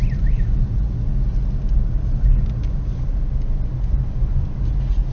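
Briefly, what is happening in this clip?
Car driving on a road, heard from inside the car: a steady low engine and road rumble.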